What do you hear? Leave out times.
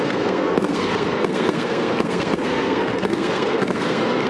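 Fireworks display going off without a break: a rapid, steady stream of bangs and pops from bursting aerial shells and spark fountains.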